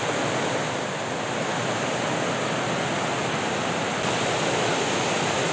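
Steady rushing of water over the small cascades of a waterfall, getting a little louder about three and a half seconds in.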